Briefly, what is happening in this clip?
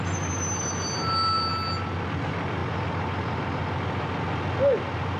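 Mack box truck's diesel engine running steadily as it pulls up and stops.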